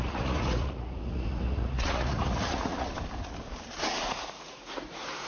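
Wind buffeting an outdoor microphone as a low rumble for about two seconds, then a sharp start to noisy hissing, with a few more short hissy bursts near the end.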